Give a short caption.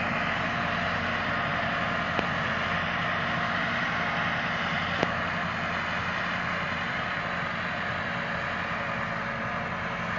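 Massey Ferguson 375 tractor's four-cylinder diesel engine running steadily under load as it pulls a land-leveling scraper across a field, growing gradually fainter as it moves away.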